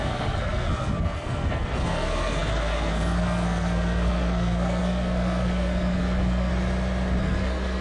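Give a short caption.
Caterpillar 3406 inline-six diesel of a 1989 Ford LTS9000 vacuum truck pulling away under load.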